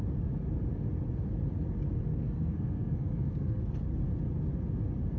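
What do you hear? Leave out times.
Steady cabin noise inside an Airbus A321-200 airliner: a constant deep rumble of engines and airflow with a faint even hum above it.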